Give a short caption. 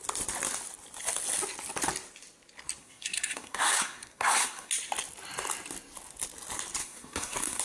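Plastic shrink-wrap being torn and crinkled off sealed trading-card hobby boxes, in irregular scratchy rustles, with cardboard boxes scraping as they are shuffled.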